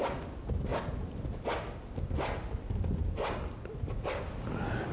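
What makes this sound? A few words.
rag on canvas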